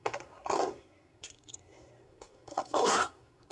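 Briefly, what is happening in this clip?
Clicks, knocks and short rustles of small hard objects being handled.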